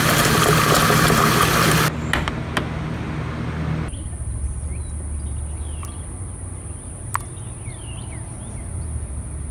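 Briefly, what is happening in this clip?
A steady high-pitched insect trill with faint bird chirps.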